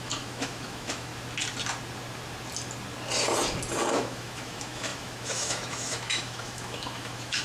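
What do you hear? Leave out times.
Close-up eating sounds of a person eating noodle soup with chopsticks: many soft clicks and mouth sounds from chewing and chopsticks touching the steel pot.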